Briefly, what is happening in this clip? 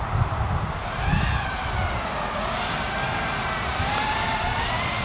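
EMAX Babyhawk micro quadcopter's 2S brushless motors and propellers whining in flight, the pitch gliding up and down as the throttle changes, with a high hiss from the props.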